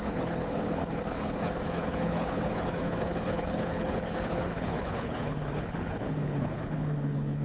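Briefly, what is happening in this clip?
Proton Satria Neo's four-cylinder engine heard from inside the cabin, revving hard on track.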